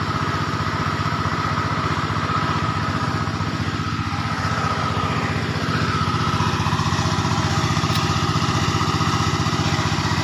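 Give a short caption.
A small engine running steadily at one constant speed, an even hum with a steady higher whine on top of it.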